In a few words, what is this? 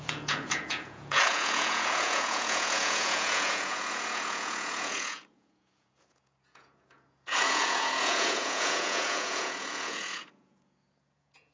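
reciprocating saw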